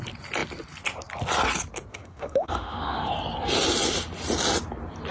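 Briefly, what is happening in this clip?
Close-miked eating: chopsticks scraping a glass bowl as big mouthfuls of braised pork rice are shoveled in and chewed, with clicks and scrapes.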